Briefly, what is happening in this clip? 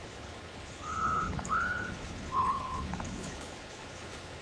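A person whistling a short three-note phrase: a rising note, a slightly higher one.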